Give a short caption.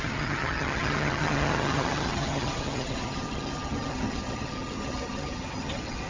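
A convertible car drives up and pulls in.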